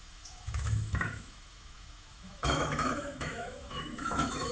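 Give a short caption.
Several clinks and knocks of a metal utensil against a ceramic plate as fried chicken cheese balls are set down on it.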